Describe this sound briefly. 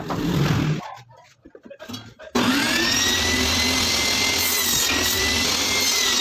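Table saw running with a steady whine.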